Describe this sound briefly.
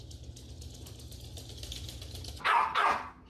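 A Morkie puppy (Maltese–Yorkshire terrier cross) barking in short, sharp yaps.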